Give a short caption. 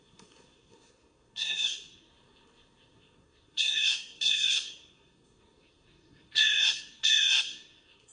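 Blue jay calling.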